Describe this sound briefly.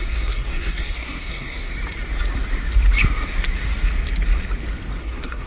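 Wind buffeting a camera microphone aboard a boat on open water: an uneven low rumble with a faint hiss above it. A few short knocks stand out.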